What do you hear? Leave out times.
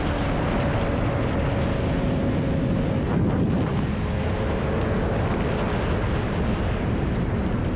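Heavy wind rush over the camera microphone on a Kawasaki sport bike cruising at highway speed, with the engine's hum faintly underneath, its pitch drifting slowly up and down.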